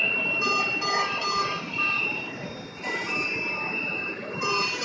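Hospital medical-equipment alarm beeping in groups of short, high, even-pitched beeps, over a steady high tone.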